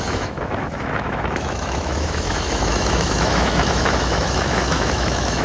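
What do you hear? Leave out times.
Small trawler's engine running steadily, with strong wind buffeting the microphone.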